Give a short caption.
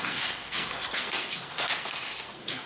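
Stiff paper cards being opened, flapped and shuffled close to desk microphones.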